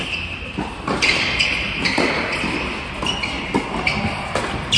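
Tennis ball being struck by rackets and bouncing on a hard indoor court during a doubles rally: sharp pops about once a second, each ringing on in the hall's echo.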